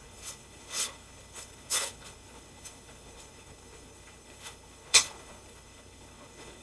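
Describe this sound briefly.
A metal spoon clicking and scraping against a ceramic plate a few times during eating.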